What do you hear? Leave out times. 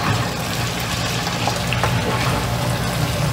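Potatoes and onions frying in butter and oil in a deep frying pan: a faint, steady sizzle.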